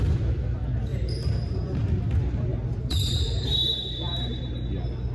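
A volleyball bouncing on a gym floor a few times, over the chatter of players and spectators. A louder hit comes about two and a half seconds in, followed by a high, steady squeal lasting about a second.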